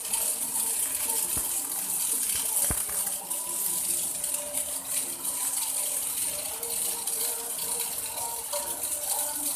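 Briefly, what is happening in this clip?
Mechanized orbital MIG (gas metal arc) welding on a pipeline girth weld: a steady crackling hiss from the arc, with a steady machinery hum underneath and a few sharp knocks.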